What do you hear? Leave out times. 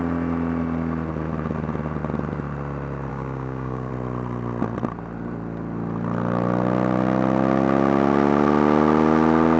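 BMW R 1200 R's boxer twin engine under way, rising in pitch several times as it is opened up and falling back as the throttle closes or it shifts gear.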